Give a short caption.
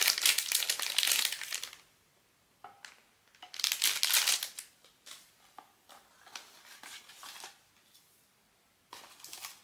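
Blind-box toy packaging being handled and opened by hand.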